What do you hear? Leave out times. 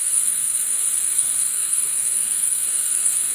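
Angle grinder running against a metal rod that spins in a drill press chuck, which stands in for a lathe: a steady hissing grind with a high whine.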